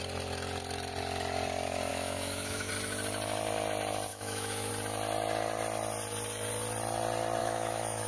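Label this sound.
brush cutter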